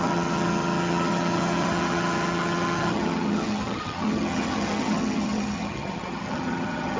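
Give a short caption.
Nissan 350Z race car's 3.5-litre V6 heard from inside the cockpit, pulling through the gears at racing speed. The pitch climbs steadily and steps down at each of several gear changes.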